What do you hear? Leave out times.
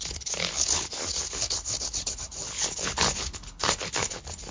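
A fret rubber, an abrasive rubber block, scrubbed in fast back-and-forth strokes over the metal frets of a taped-off Squier Stratocaster neck, polishing out the scratch marks left by fret files.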